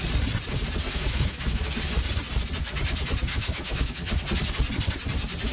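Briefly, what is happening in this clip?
Propane poofer flame effects firing one after another.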